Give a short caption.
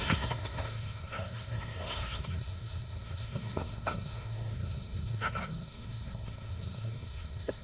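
Insects chirring in one unbroken high-pitched drone, with a few sharp clicks or knocks scattered through.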